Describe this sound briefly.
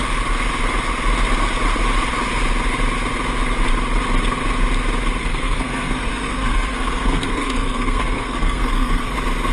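Dirt bike engine running at steady, low revs as the bike is ridden slowly over loose rock and through a shallow creek.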